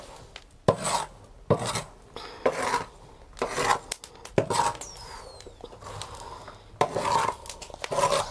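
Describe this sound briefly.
Metal scraper turning chickpeas as they roast in hot sand on an iron sac griddle.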